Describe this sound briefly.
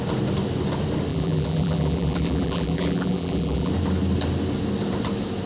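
Typing on a computer keyboard: quiet, irregular keystrokes.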